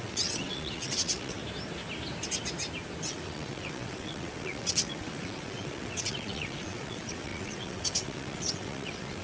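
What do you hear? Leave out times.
Steady rush of a waterfall.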